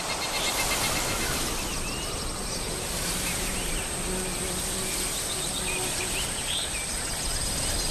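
Woodland dusk ambience: birds chirping and insects trilling over a steady high insect drone and a low rumble, starting abruptly out of silence.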